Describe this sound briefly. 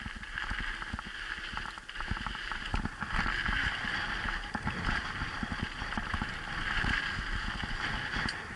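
Mountain bike descending a loose dirt and gravel trail at speed: tyres rolling and crunching over stones, with constant clattering and rattling over bumps and a few sharper knocks.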